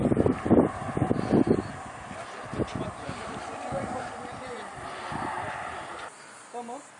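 Wind buffeting an outdoor microphone in loud gusts for the first two seconds, over a steady hiss that cuts off suddenly about six seconds in; faint voices follow near the end.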